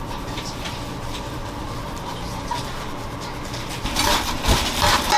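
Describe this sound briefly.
Kitchen clatter of food preparation.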